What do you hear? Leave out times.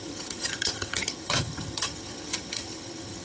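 Trading cards and packs being handled on a table: scattered light clicks and taps at an uneven pace, over a faint steady hum.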